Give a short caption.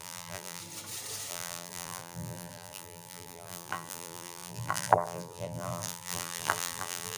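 A gloved hand working raw chicken pieces into a thick, wet marinade of green chili and ginger-garlic paste, egg white and flour in a bowl: soft squishing and stirring, with a few light clicks against the glass.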